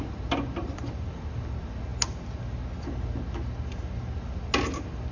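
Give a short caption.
A handful of sharp, scattered clicks and taps, about five, from tools and parts being handled during lawnmower repair, over a faint steady low hum.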